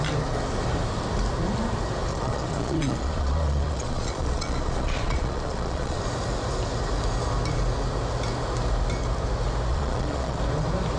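Meat sizzling on a tabletop Korean barbecue grill: a steady frying hiss, with a few sharp clicks of metal cutlery.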